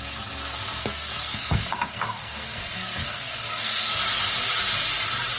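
Butter, chopped garlic and sugar sizzling in a hot wok while a wooden spatula stirs them, with a few knocks of the spatula against the pan between a half and two seconds in. The sizzle grows louder about three and a half seconds in.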